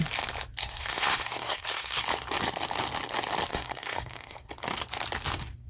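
Small clear plastic bead bag crinkling steadily as it is handled and opened, dying away near the end.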